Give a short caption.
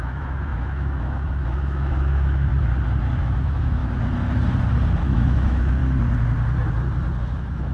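Low engine rumble of a motor vehicle.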